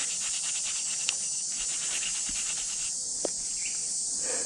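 Insects chirring steadily in a dry field, cricket-like, with a rapid regular pulsing in the first couple of seconds. There are a couple of faint ticks, one about a second in and one about three and a half seconds in.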